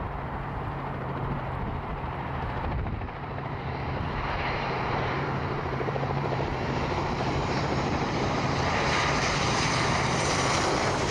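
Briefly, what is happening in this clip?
Boeing 737 MAX 8's CFM LEAP-1B turbofans on landing approach.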